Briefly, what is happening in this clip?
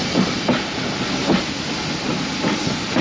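Heritage steam train running.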